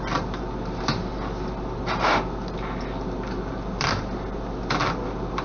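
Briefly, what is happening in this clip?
Fillet knife cutting and scraping through a golden shiner on a cutting board: about six short, faint scrapes and clicks, spaced out unevenly.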